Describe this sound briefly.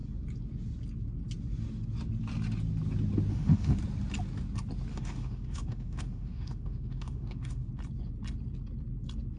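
Close-up eating sounds: scraping and chewing with many small clicks, over a steady low hum inside the car.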